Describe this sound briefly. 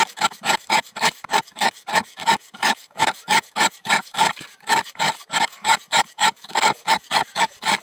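Hand file stroking back and forth across a leaf-spring steel knife blade to shape its bevel.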